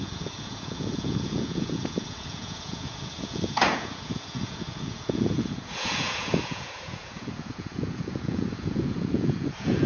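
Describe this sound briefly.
JR East 701 series electric train at a platform.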